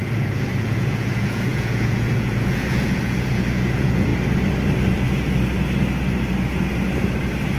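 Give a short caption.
Mahindra Bolero's diesel engine and road noise heard inside the cabin while driving down a hill road, a steady low rumble.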